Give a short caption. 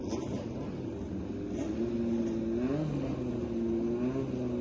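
Chevron B25 Formula 2 racing car's engine running on the spot.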